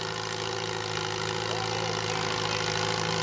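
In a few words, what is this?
tractor engine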